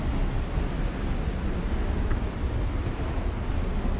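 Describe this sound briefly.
A waterfall's water rushing steadily: an even, unbroken noise with a strong low rumble.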